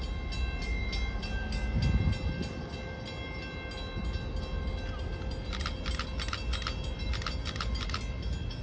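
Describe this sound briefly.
Locomotive air horn sounding the grade-crossing signal: two long blasts and a short one, as a train approaches a crossing.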